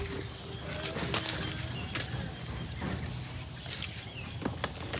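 Soft clicks and leaf rustles from water apples being picked by hand off the branch, about four in all, with a faint bird call in the background.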